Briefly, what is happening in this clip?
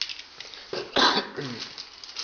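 Plastic wrapping crinkling and rustling as a laptop's charger and cable are unwrapped by hand.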